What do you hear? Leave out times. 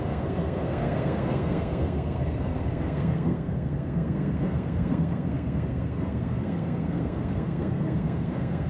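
New York City subway N train running at speed, heard from inside the car: a steady, loud rumble of wheels on rails.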